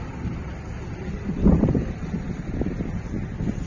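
Wind rumbling on the microphone, with a few louder gusts around the middle.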